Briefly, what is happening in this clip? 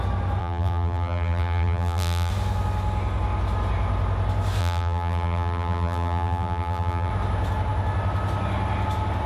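Class 67 diesel locomotive's two-stroke V12 engine working steadily as the train pulls out, a deep drone with a steady whine over it. Three short hisses cut in.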